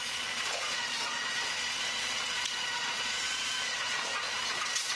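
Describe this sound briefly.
Knuckleboom grapple loader working a pile of brush.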